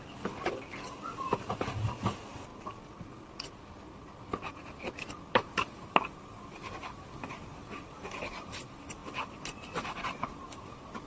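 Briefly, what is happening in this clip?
Kitchen knife slicing and chopping boiled pork face meat on a plastic cutting board.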